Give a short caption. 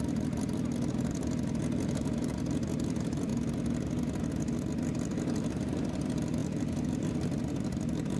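Two drag-race motorcycle engines.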